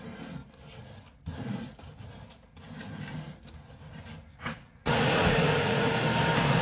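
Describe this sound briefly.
A long-handled brush stroked repeatedly across a wool rug's pile, a soft rubbing scrape with each stroke.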